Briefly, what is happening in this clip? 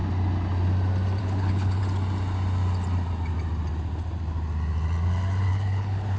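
Heavy diesel machinery engines running steadily, their pitch shifting a few times as the revs change.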